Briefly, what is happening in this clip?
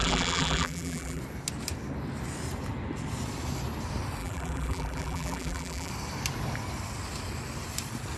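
Motorized LEGO Technic model driving on asphalt.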